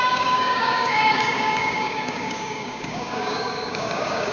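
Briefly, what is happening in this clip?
A basketball being dribbled on a sports-hall floor during a youth game, with shouting voices and high squeaks over it, all echoing in the large hall.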